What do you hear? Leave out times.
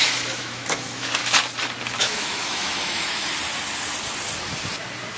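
Rustling and clatter of fried chicken gizzards being tipped from a wire strainer into a paper bag, over a steady hiss.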